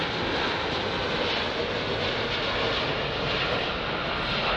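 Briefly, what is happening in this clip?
Four-engine Boeing 747 jets on landing approach: a steady, loud jet rumble with a high fan whine that slowly falls in pitch as the aircraft passes.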